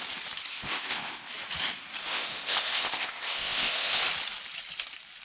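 Dry fallen leaves rustling and crunching as goats scramble up a leaf-covered bank, with many small sharp crackles. It dies down about four and a half seconds in.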